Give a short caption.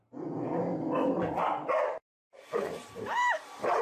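A dog barking in a quick run of about eight barks.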